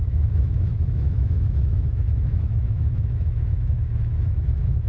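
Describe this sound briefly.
Steady low rumble of wind and road noise on the microphone of a camera moving alongside road cyclists.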